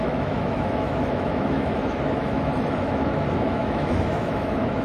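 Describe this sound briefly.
A standing rail locomotive running close by: a steady mechanical hum and rumble, with a couple of faint clicks.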